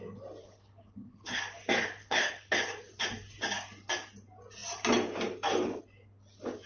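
Slotted spatula scraping and knocking against a non-stick kadhai while stirring a thick, sticky sesame-jaggery mixture. It comes in about a dozen quick strokes at roughly two a second, starting about one and a half seconds in.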